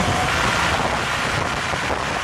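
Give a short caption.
Motorcycle ridden at road speed, heard from on board: wind rushing over the microphone with the engine note underneath, its pitch rising and falling a little.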